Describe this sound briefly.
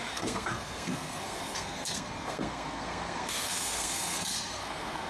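PE film shrink wrapping machine running: a steady mechanical hum with repeated sharp clacks from the packing mechanism and short hisses of compressed air from its pneumatic cylinders.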